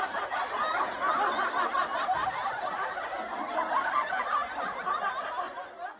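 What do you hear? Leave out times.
Canned audience laughter, a sitcom-style laugh track of many people laughing together.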